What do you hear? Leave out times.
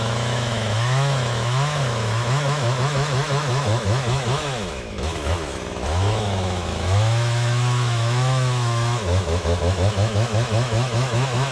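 Two-stroke chainsaw running at high revs while cutting wood, its pitch wavering and sweeping up and down.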